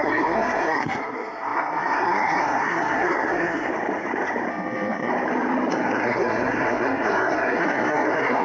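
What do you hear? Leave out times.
Loud, steady rushing noise from a phone video of open water played back through a noise-reduction app.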